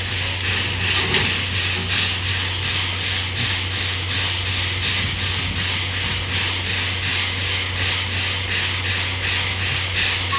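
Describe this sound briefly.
Railway turntable turning with a steam locomotive on it.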